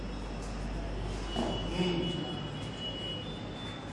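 Steady background hiss of a classroom recording with a low electrical hum that stops about two seconds in, and faint murmuring voices about halfway.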